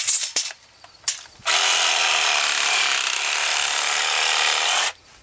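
A saw cutting through PVC pipe in one steady, unbroken cut lasting about three seconds, which stops abruptly. A few knocks and clatter of the pipe being handled come just before it.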